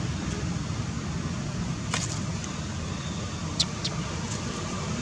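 Steady outdoor background noise, a low rumble with hiss, like distant road traffic, with a few short sharp clicks about two seconds in and again near four seconds.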